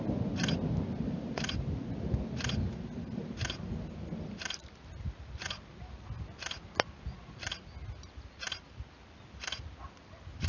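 DSLR camera shutter firing for a time-lapse: a short mechanical click about once a second, evenly spaced. A low rumble under the first half fades out about four and a half seconds in.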